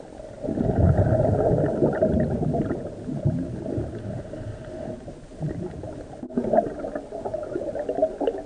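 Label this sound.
scuba bubbles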